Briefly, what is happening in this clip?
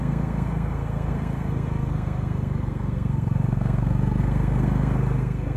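Honda H'ness CB350's air-cooled single-cylinder engine and exhaust running under way.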